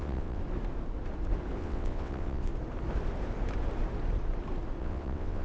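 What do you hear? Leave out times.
Wind buffeting the microphone in a steady, loud rumble, over the wash of choppy lake water around a small fishing boat.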